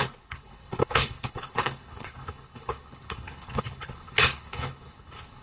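AA batteries handled and pressed into the plastic battery compartment of a Honeywell CM907 programmer: a series of small plastic clicks and knocks, with two sharper snaps about a second in and about four and a half seconds in.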